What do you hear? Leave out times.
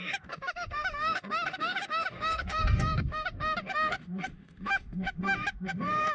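Canada goose calls blown in a fast, overlapping run of honks and clucks, calling to geese in the air.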